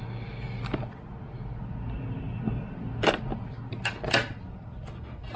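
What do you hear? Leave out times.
Scissors snipping through the seal stickers on a small cardboard box, a few sharp snips and clicks.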